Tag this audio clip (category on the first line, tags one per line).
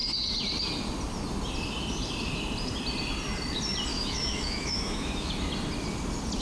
Soundscapes > Nature
weather-data
nature
soundscape
alice-holt-forest
Dendrophone
natural-soundscape
data-to-sound
sound-installation
field-recording
raspberry-pi
modified-soundscape
artistic-intervention
phenological-recording